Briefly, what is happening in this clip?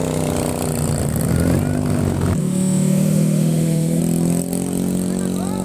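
Motorcycle and car engines labouring up a steep hairpin climb, revving and changing pitch under load, in several short clips that cut off abruptly one after another. The last clip is quieter, with a single sharp click in it.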